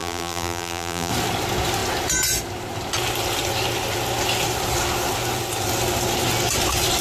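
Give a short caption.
Chicken drumsticks and sliced onion sizzling in a frying pan as they are stirred, with scattered clicks and knocks of the utensil against the pan.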